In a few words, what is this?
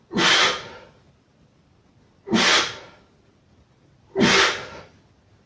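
breathing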